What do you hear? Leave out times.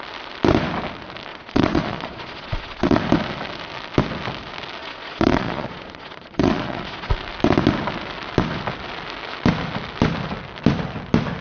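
Aerial firework shells bursting one after another, each a sharp bang trailing off in an echo.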